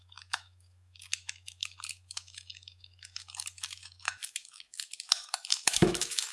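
Small scissors snipping through the rubber of a mini water balloon: short sharp crackling clicks, then a louder, denser burst of crackling with a low thump about five and a half seconds in.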